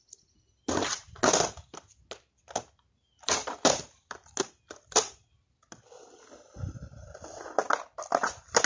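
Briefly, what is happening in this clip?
Skateboard on concrete. Its hard urethane wheels roll with a low rumble.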